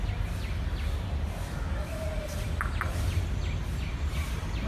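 Outdoor ambience: a steady low rumble with faint scattered bird calls, and two sharp clicks in quick succession about two and a half seconds in.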